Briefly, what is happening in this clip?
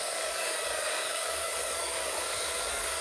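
Husqvarna T540iXP battery chainsaw on a standard BLI 200 battery, at full power with eco mode off, cutting through a dense, seasoned holm oak log: a steady electric motor whine with the chain rasping through hard wood.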